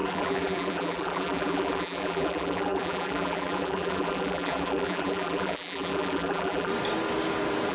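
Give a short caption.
Propane torch hissing steadily as it preheats the cracked cast iron exhaust manifold before nickel-rod welding, with a steady low hum under it and a couple of sharp metal clicks.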